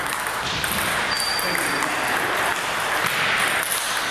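Table tennis balls clicking irregularly off paddles and tables, over a steady background of people talking.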